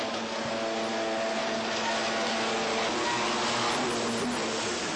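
Jet ski engines running loud and steady at high revs, the pitch shifting slightly about three to four seconds in.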